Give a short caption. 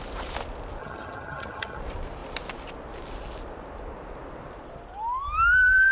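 Elk bugle.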